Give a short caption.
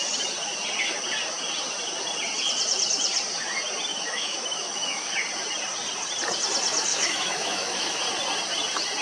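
Tropical forest ambience.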